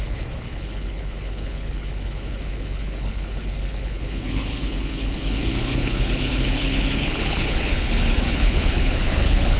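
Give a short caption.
Car driving.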